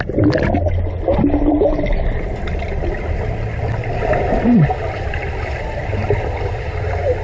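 Muffled churning and bubbling water heard through a submerged camera, from people kicking and pushing through the water, with scattered small clicks.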